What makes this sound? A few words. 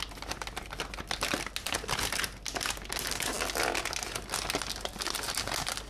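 plastic packaging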